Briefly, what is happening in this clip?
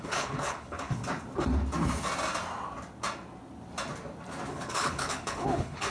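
Hands and arms knocking and shuffling on an arm-wrestling table as two men set their grip.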